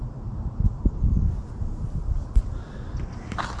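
Soft, irregular, muffled thumps of footsteps in snow over a steady low rumble.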